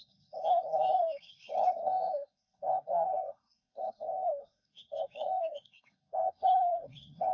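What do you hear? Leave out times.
Spotted dove cooing.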